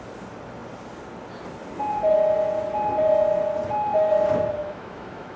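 JR East 209 series door-closing chime, a two-note high-low ding-dong sounded three times, as the train's doors slide shut. The chime sounds over the low steady hum of the stationary train.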